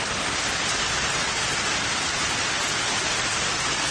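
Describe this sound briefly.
Heavy hailstorm: hail and rain pelting down in a steady, dense hiss.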